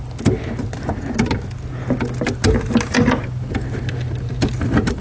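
Scattered light clicks and taps of hands handling the steel brake lines and the master cylinder in an engine bay, with two sharper knocks about two and a half and three seconds in.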